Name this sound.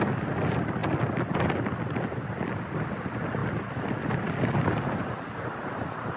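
wind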